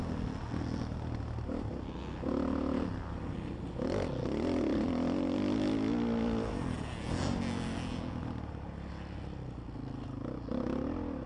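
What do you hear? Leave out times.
Motocross bike's engine revving hard and falling back again and again as it is ridden around the track through the gears, over a heavy low rumble of wind on the helmet-mounted camera.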